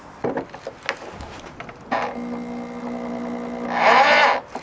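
Power drill driving a Speed Out extractor bit in reverse on a stuck, rusted bolt. After a couple of clicks, the motor runs with a steady whine for about two and a half seconds, turning louder and rougher with a grinding rasp near the end before it stops.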